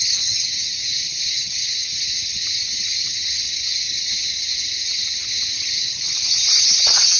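A steady, high-pitched chorus of chirring insects.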